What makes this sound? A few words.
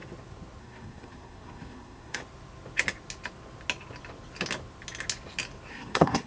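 dipstick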